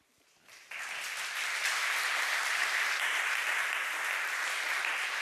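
Audience applauding. The clapping starts suddenly about a second in and holds steady.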